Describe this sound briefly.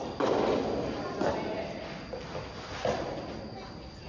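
Soft tennis rally.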